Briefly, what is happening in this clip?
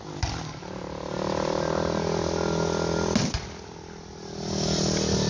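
Aerial firework shells bursting with sharp booms, four in all.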